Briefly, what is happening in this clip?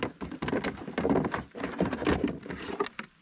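A rapid, irregular run of knocks and clatter.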